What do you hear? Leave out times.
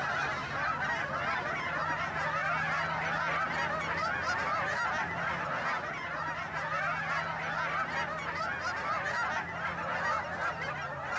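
A large flock of geese honking, many calls overlapping into a continuous din.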